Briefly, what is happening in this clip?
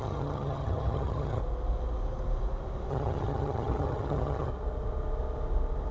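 Car driving slowly on slushy snow, heard from inside the cabin: a steady low engine and road rumble with tyre noise, the engine's pitch rising and falling gently with speed.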